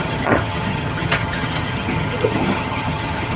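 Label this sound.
handling noise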